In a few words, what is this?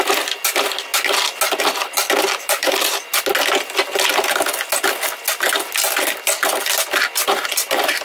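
sound deadening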